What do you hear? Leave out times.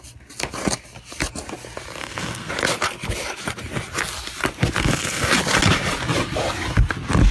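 A package being opened by hand.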